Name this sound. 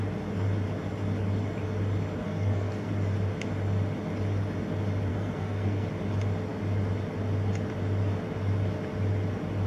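machine hum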